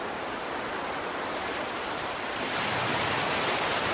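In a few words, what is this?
surf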